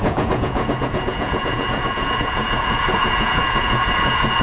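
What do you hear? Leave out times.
Narrow-gauge K-27 2-8-2 steam locomotive running along the track, heard from its front headlight: a steady rumble with a fast, even pulsing and a constant high whine.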